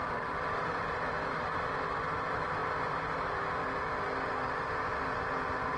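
A field of Formula 1 cars' 2.4-litre V8 engines running at steady revs on the starting grid, waiting for the start, blending into one continuous engine note.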